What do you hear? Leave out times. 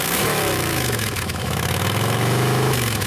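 2006 Harley-Davidson Softail Night Train's 88-cubic-inch fuel-injected Twin Cam V-twin idling steadily through aftermarket drag-style pipes.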